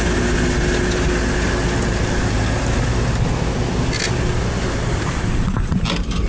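A vehicle engine running steadily with a low rumble. From about five seconds in, a run of sharp knocks and clatter starts.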